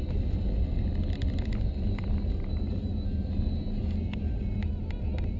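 Steady low rumble of a vehicle driving on a gravel forest road, heard from inside the cab, with a few sharp clicks and rattles scattered through it.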